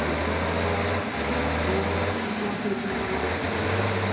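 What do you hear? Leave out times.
Diesel engine of a six-wheel-drive trial truck working hard under heavy load up a steep muddy slope, its note shifting several times as the driver works the throttle.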